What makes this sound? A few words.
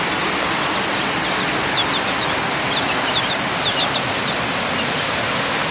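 flowing water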